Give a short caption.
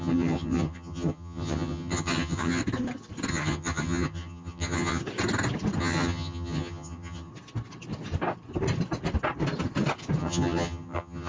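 Close-up eating sounds: a metal fork scraping and clicking on a plate of macaroni, with chewing, in irregular short bursts.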